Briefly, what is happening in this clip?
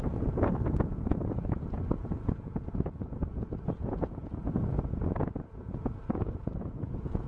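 Wind buffeting the microphone in gusts, over a faint steady hum from the MS Artania cruise ship under way close by.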